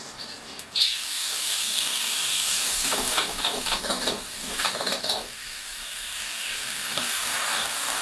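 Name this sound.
wok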